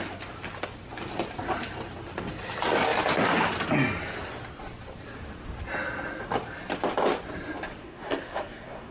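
Duct tape crinkling and tearing as a person bound in it pulls and twists at the wrapping, with a louder, longer rip about three seconds in and another burst of crackling near the end.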